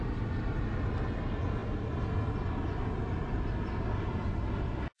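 Loud, steady outdoor rumble and hiss, heaviest in the low end, like traffic or wind on the microphone. It cuts off suddenly near the end, and plucked ukulele notes begin.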